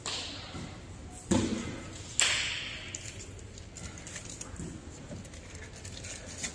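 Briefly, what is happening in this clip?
Thuds and slaps of grapplers' bodies and feet on gym mats during standing takedown sparring.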